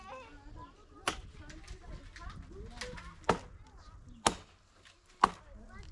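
Chopping: four sharp blows, roughly a second apart, the last the loudest.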